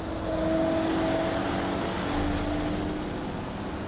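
Motor traffic: a vehicle engine's low hum over a steady rush of traffic noise, swelling about a second in and easing off toward the end.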